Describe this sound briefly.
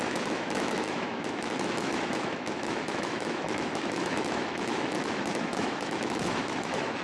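Fireworks display going off in a dense, continuous barrage: many overlapping bangs and crackles from bursting aerial shells and rockets, with no pause.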